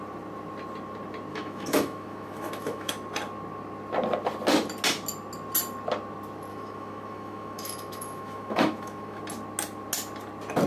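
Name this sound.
cordless drill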